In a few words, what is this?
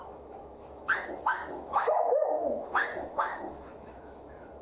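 dog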